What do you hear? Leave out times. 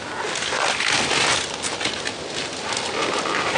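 Rustling, scraping and crackling of a climber moving around a tree trunk among its branches.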